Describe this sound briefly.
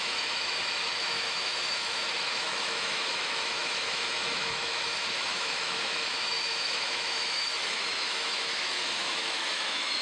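Jet airliner engines running with a loud steady roar and a high whine.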